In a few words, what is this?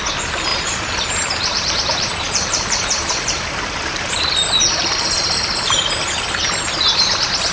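stream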